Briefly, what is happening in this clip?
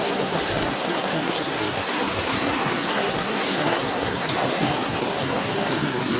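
Steady heavy rain, a dense even hiss that holds at one level throughout.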